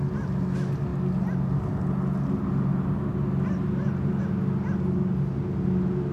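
A steady low droning hum with short, arching chirps repeating over it, in loose clusters.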